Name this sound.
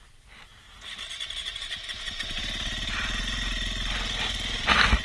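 dirt bike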